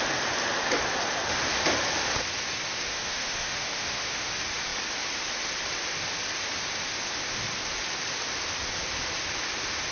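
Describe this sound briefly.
Heavy downpour of rain falling steadily on concrete paving and roofs, with a few louder close drips.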